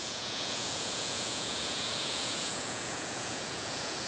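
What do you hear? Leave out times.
Steady rush of a fast, rain-swollen river in strong current, with no break in the noise.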